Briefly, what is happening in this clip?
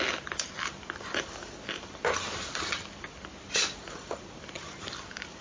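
Close-up chewing of crunchy raw cornstarch chunks taken from a spoon: scattered crisp crackles and crunches.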